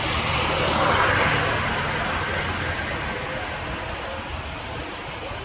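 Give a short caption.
Steady high-pitched buzz of cicadas in the trees.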